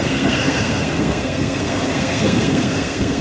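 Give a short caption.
Freight cars rolling past on the rails: a steady rumble of wheels with clickety-clack over the joints and a thin high wheel squeal at times.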